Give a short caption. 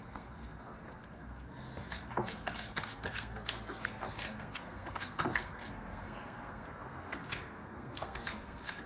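Hands pressing and patting ma'moul dough flat into a metal baking tray.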